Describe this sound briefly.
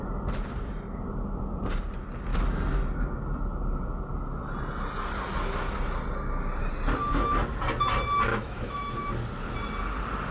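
Steady engine and road noise from a vehicle riding in traffic among trucks.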